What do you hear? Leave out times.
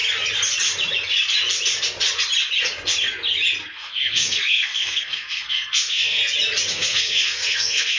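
A flock of budgerigars chattering and chirping continuously in a dense, overlapping warble, with wings fluttering now and then as birds fly between perches.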